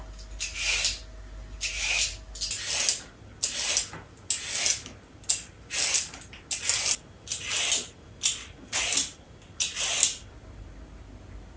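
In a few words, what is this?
vegetable peeler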